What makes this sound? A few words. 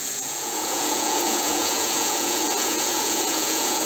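water spray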